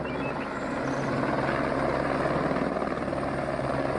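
Light helicopter hovering low, its main rotor beating in a rapid, even chop over a steady engine hum.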